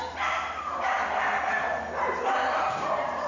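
Dogs barking and yipping, with voices mixed in.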